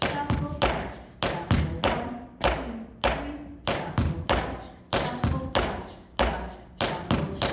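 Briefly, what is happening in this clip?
Metal taps of tap shoes on a studio floor.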